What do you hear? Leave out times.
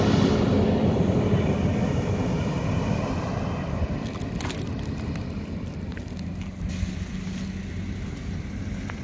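Road vehicles driving past on a paved road.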